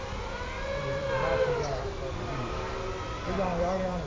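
Racing mini quadcopter motors and propellers whining, their pitch rising and falling with throttle changes.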